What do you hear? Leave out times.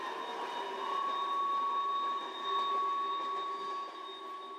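A train rolling past, its wheels running on the rails with a steady high ringing tone above the rumble.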